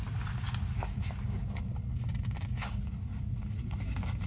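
Paper sticker sheets handled and shuffled, giving a few short crisp rustles and taps. A steady low background rumble runs underneath and is the loudest sound.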